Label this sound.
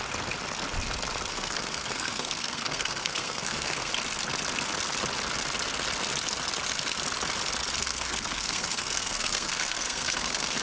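rain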